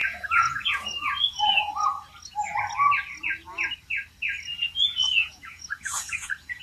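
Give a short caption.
Songbirds chirping in quick, repeated runs of notes, with a small high call ticking over and over at an even pace behind them.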